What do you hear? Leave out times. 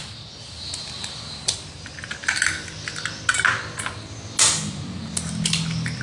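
Eggs being cracked with a metal spoon into a stainless steel bowl: a handful of separate sharp taps and clicks of spoon on shell and metal.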